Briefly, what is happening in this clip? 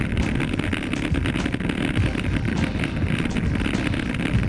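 Wind buffeting the microphone of a bicycle-mounted camera, over road rumble from the bike's tyres on tarmac, with many quick rattling clicks from the mount.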